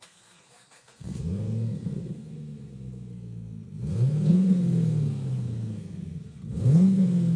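Car engine coming in suddenly about a second in and running at idle, then revved twice, each rev rising sharply in pitch and falling back.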